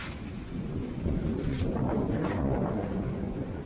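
Skis scraping across packed, groomed snow during a turn: a rough, rumbling noise that grows louder from about a second in and eases off near the end.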